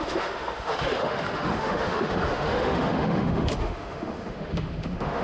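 Wind buffeting the microphone over small waves washing in the shallows, with a few light clicks.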